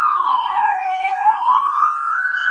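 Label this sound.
siren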